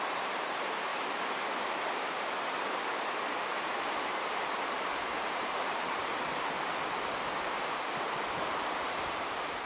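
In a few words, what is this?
river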